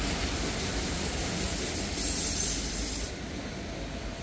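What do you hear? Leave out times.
Freight train cars rolling past close by: a steady, loud rumble of steel wheels on rail with clickety-clack over the rail joints.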